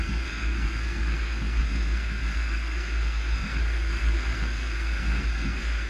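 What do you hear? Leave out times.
Wind rushing over a camera mounted outside a moving Mercedes-Benz W124 coupé, mixed with tyre hiss on a wet road and a low rumble.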